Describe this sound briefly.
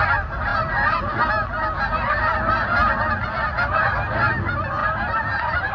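A large flock of geese calling as they fly overhead: a dense, unbroken chorus of many overlapping calls.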